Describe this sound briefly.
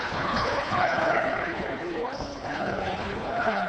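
Basketball bouncing on a hardwood gym floor amid the chatter of players and spectators, echoing in the hall.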